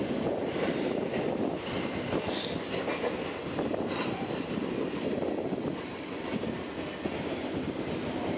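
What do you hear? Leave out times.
Double-stack intermodal container freight train rolling past, a steady rumble of its wheels on the rails with faint clicks.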